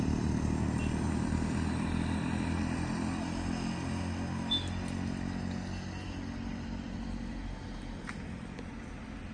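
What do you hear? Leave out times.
A motor vehicle engine running with a low, even drone that slowly fades.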